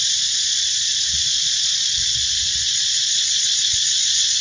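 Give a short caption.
Steady, shrill chorus of insects with a fast pulsing buzz, unbroken throughout, over irregular low rumbles.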